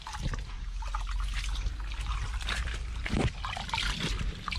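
Rice being washed by hand in a metal pot of water: small splashes and trickling as fingers stir the grains, with a louder bump about three and a half seconds in.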